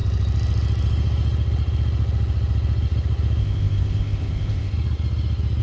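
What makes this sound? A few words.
motorcycle engine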